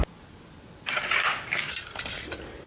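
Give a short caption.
A short run of cooking sounds cut together.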